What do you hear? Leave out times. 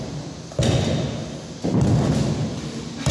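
A long iron bar with no hammer head, swung overhead and slammed down onto a large rubber tyre.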